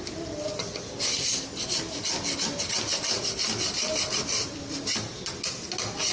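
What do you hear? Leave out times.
Hand work on the bottom track and sash of a tilt-and-slide door.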